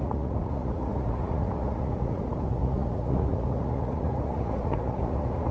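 Strong wind buffeting the microphone on an open boat: a steady low rumble with a faint steady hum beneath it and a few faint ticks.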